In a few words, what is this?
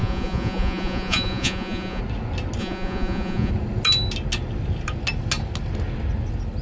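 vehicle engine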